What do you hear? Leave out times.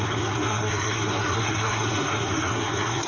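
Stand mixer running, its wire whisk beating liquid egg whites in a stainless steel bowl: a steady motor hum under the swish of the whisk through the whites.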